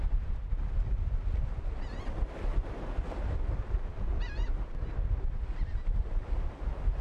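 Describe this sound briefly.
Waves breaking and washing over a rock jetty, with wind buffeting the microphone in a heavy rumble.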